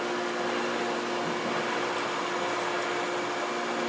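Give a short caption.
LABINS Vortex high-shear mixer running steadily, its electric motor humming as it disperses CMC in a bucket of liquid.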